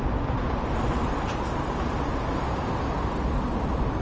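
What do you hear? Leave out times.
City street traffic: a continuous rumble of passing car engines and tyres on the road.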